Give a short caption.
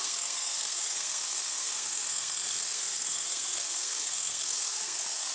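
Electric hand drill mounted in a homemade drill-press stand, running steadily at constant speed as its bit drills holes into a board.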